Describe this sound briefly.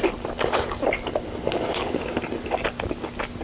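Close-miked biting into a slice of Pizza Hut pepperoni pizza.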